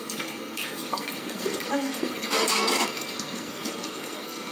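Water sounds in a kitchen, either the pot of chicken broth boiling or a tap running, as a steady wash of noise. A brief louder rush or clatter comes about two and a half seconds in.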